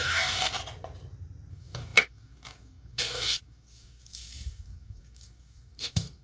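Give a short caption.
Granite pestle pounding in a granite mortar.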